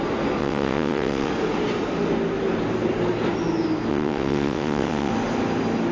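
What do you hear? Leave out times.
R46 New York City subway train pulling into an underground station and slowing to a stop: a steady rumble of wheels on rail.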